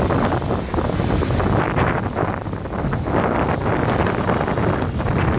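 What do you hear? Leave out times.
Wind buffeting the microphone: a loud, rumbling rush that swells and dips in irregular gusts.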